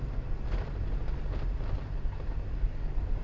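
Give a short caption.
Car crawling over a rough unpaved road: a steady low rumble of engine and tyres.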